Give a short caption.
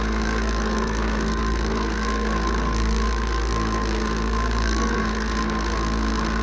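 Kubota tractor engine running steadily at an even speed, loud and close, while pulling a chain harrow across a field.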